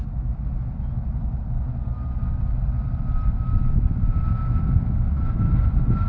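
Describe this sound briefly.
Diesel shunting locomotive running with a steady low rumble.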